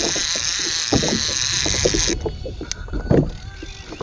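A fishing reel buzzing steadily at a high pitch while a hooked fish is fought from a kayak, cutting off suddenly a little over two seconds in. Short low knocks and splashes sound underneath.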